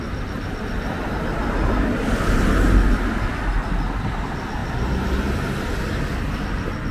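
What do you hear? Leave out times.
Night-time city street traffic noise.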